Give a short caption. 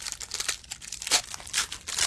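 A foil trading-card pack wrapper (2017-18 Cornerstones basketball) is torn open and crinkled by hand.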